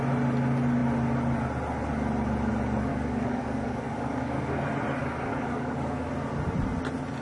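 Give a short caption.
Off-road vehicle's engine droning steadily under load as it climbs a steep rock face.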